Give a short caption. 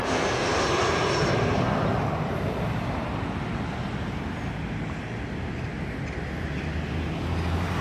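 Airbus A321 jet airliner on landing approach with gear down, flying low overhead: a steady jet engine rumble and whine that grows louder.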